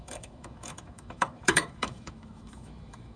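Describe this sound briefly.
Irregular clicks, taps and knocks of hands handling the plastic air box, intake hose and wiring connectors in a Mazda Miata's engine bay.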